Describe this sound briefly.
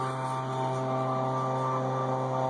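A steady engine drone at one unchanging pitch.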